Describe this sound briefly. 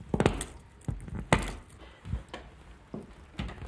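A pointed metal tool gouging and scraping at a toilet cubicle partition wall.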